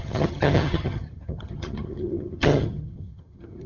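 Rustling and handling of a fabric bag with straps, then a single loud slam of a Renault Trafic van's rear door about two-thirds of the way through.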